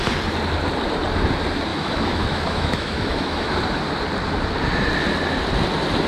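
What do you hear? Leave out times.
Low surf washing into a small rocky cove, swelling and easing as each wave surges in, with wind buffeting the microphone.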